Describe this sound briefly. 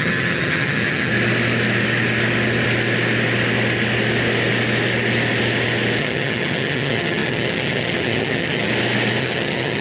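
Case IH 2366 rotary combine running in the field as it passes close by.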